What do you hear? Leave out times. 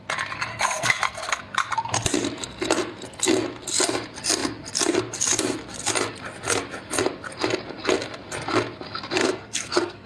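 Hard clear ice bitten and chewed close to the microphone.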